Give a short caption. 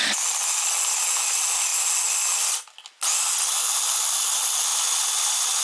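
Electric food processor chopping dates and almonds: the motor starts with a rising whine.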